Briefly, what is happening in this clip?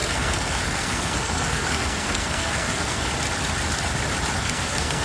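Fountain water gushing from a stone spout and splashing into the basin, a steady rushing that never changes, heavy at the low end.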